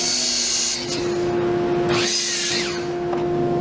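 Miter saw cutting through pine leg blanks: two short cuts, one for about the first second and another a little past two seconds in, its motor pitch rising and falling. A steady hum runs underneath.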